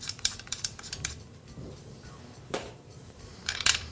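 Light metallic clicks and taps of a spark plug being threaded by hand into a small two-stroke trimmer engine's cylinder head and a spark plug socket wrench being fitted over it. A few faint clicks, with sharper ones about three seconds in and a pair near the end.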